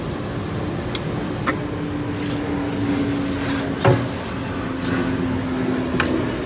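Light clicks from handling a pool equipment control panel and its metal door, with one sharp loud click a little past the middle, over a steady low hum.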